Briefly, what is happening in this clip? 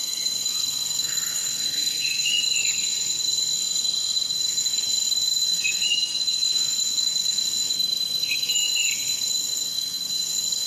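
Forest ambience: a steady high insect trill.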